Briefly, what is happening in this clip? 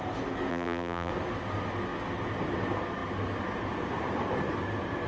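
Cabin running sound of a JR 209-500 series electric train with a Mitsubishi GTO VVVF inverter: a steady rumble of wheels and motors, with faint inverter and traction-motor tones slowly falling in pitch as the train slows.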